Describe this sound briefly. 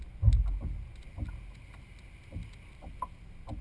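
Water lapping against a kayak's hull, with irregular low thumps as the boat rocks.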